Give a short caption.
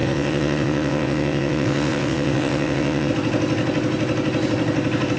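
Portable drum concrete mixer's engine running steadily while mixing concrete, with a few short sharp knocks now and then.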